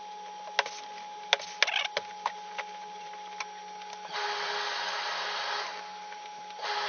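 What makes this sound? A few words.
steam iron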